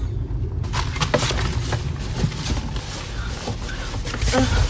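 Steady low rumble of a car heard from inside the cabin, with scattered clicks and rustles of things being handled.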